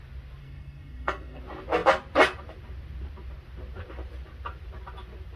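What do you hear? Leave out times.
Crib assembly hardware and wooden frame parts being handled and fitted by hand: scattered short clicks and scrapes.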